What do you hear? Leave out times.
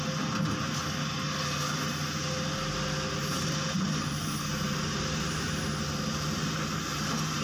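Heavy diesel engines of a hydraulic excavator and a wheel loader running steadily, with a couple of brief knocks.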